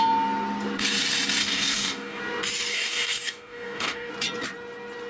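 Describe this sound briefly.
Clanks and knocks of a square-tube steel frame being handled on a steel welding table.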